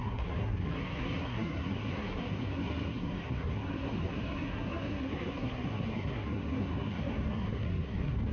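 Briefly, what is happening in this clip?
Water gushing from the Boeing 747 Supertanker's belly tank outlets and splashing onto the tarmac.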